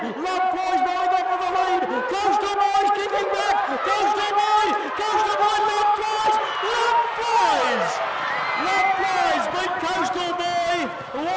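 Male race caller's continuous commentary calling a horse-race finish.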